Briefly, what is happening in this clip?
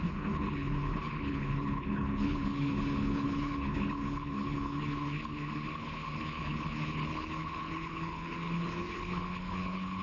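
Touring race car's engine heard from inside the stripped-out cabin, running hard under racing load.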